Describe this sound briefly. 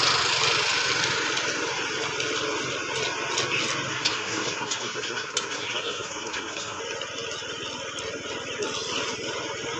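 Steady running of a slow-moving motor vehicle's engine with a low hum, mixed with wind noise and many small irregular taps such as running footsteps on the road.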